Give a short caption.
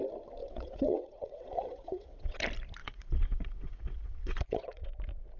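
Water sloshing and gurgling around a camera held just under the surface, with bubbles and irregular splashes and knocks scattered through.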